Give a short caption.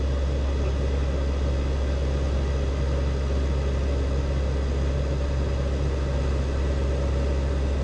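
Steady low drone of an ATR 42-320's twin PW121 turboprops and propellers, heard inside the cockpit in flight.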